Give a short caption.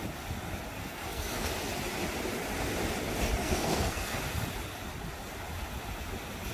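Small waves breaking and washing up a sandy beach.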